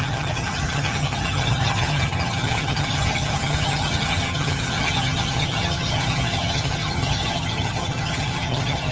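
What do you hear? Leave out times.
Inboard engine of a classic wooden runabout running steadily at low speed as the boat moves off through the harbour: a continuous low engine drone.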